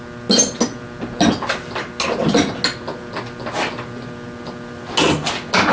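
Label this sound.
hand tools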